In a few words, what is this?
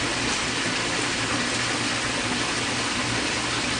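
background noise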